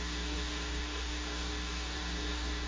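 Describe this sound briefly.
Steady electrical mains hum with a stack of higher overtones, unchanging throughout.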